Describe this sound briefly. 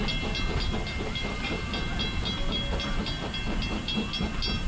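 Monson 3, a two-foot-gauge steam locomotive, running with its passenger train: a steady low rumble of the train on the rails.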